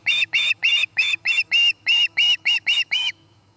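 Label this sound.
osprey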